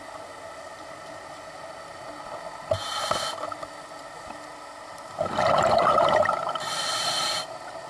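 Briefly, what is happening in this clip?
Scuba diver's regulator breathing underwater.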